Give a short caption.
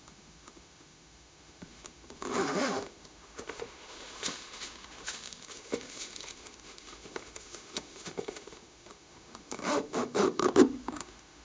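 Small decorations, beads and foam balls, being poured and dropped into a glass dish of slime: scattered light taps and clicks.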